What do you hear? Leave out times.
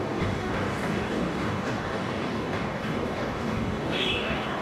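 A squash rally in a large hall: the ball is struck by rackets and slaps against the court walls in a string of sharp, irregular hits, mixed with high squeaks of shoes on the court floor. Voices murmur underneath.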